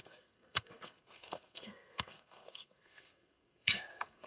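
A small hand spade scraping and digging in stony dirt at the bottom of a hole, with two sharp knocks, about a second in and near the end.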